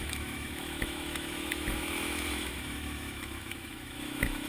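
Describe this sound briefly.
Yamaha XT250 single-cylinder four-stroke engine running while riding, its note rising and falling with the throttle, with frequent sharp clicks and knocks on top.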